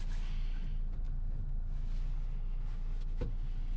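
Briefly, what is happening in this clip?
Nissan NV200's 1.5 dCi four-cylinder diesel running with a steady low rumble.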